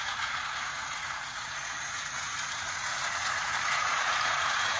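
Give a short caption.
Battery-powered plastic toy train running steadily around its plastic track.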